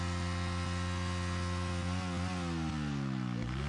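Motorcycle engine running at a steady speed, then easing off with its note falling from about halfway through and revving back up near the end.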